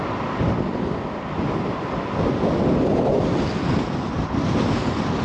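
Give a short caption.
Wind buffeting the microphone.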